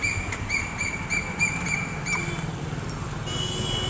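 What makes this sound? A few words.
animal chirps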